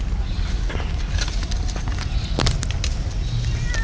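A steady low rumble with faint scattered clicks, and one sharp click about two and a half seconds in, the loudest thing heard.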